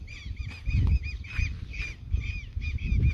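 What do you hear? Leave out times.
Farmyard birds calling in fast runs of short, high, repeated notes.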